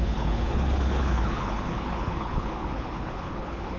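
Road traffic on a city street, with steady low rumble. It swells for a couple of seconds about a second in, as a vehicle goes by.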